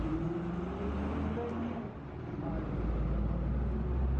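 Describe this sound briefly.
Road traffic close by.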